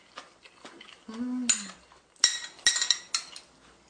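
A metal spoon clinking and scraping against a dish as the fried rice is eaten, a run of sharp clinks, loudest past the middle. A short hummed "mm" of tasting comes about one and a half seconds in.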